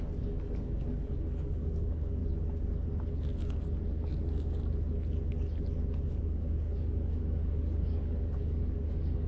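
A steady low engine hum, with faint crunching clicks from a cat chewing a small fish.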